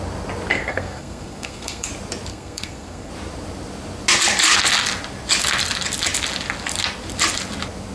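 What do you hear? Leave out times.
Kitchen handling noises in short bursts with quiet gaps: a stainless steel ice cream scoop scraping through ice cream in a paper tub and clicking its release lever as it drops scoops into a waffle bowl, with light rustles and clinks.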